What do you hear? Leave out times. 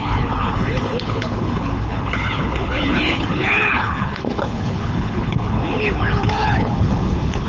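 Young players' and sideline voices calling out across an open soccer field.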